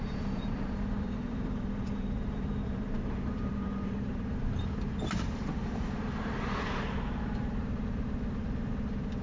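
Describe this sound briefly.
Steady road and engine noise of a moving car, heard inside the cabin, with a low hum and a few sharp clicks or knocks scattered through.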